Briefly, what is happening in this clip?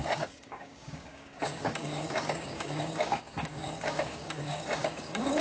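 Domestic electric sewing machine sewing a straight stitch, a steady motor hum under rapid needle strokes.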